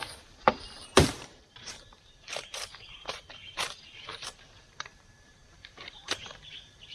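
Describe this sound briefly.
Dry leaves and sticks crackling and snapping irregularly underfoot and in hand while firewood is gathered.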